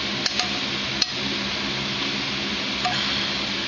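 A metal spoon clinking a few times against a frying pan as meatballs are lifted out of the oil, over a steady mechanical hum and hiss.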